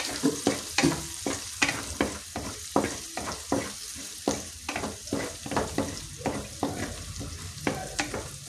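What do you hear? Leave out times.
Chopped onion, green chillies and curry leaves sizzling in hot oil in a clay pot.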